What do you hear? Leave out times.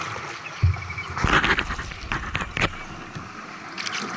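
Water trickling and swishing along a sea kayak's hull as it glides through calm water, with paddle splashes.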